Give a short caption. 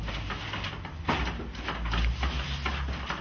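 Papers rustling and being handled, with irregular soft rustles and light knocks over a low steady hum.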